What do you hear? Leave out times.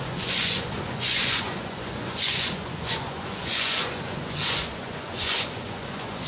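Steady rain falling on a wet concrete yard.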